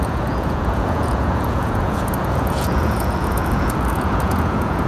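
Fishing reel being cranked while fighting a fish, its faint irregular ticks over a steady rumbling background noise.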